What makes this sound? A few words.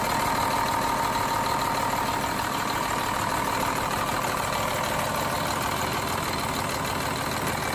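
truck engine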